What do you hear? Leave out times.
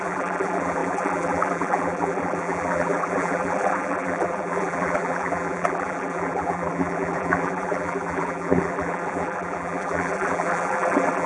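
Small waves washing against a rocky shore, with wind on the microphone.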